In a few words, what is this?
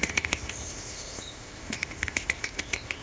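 bird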